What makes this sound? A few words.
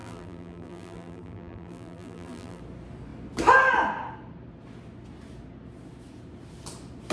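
martial arts shout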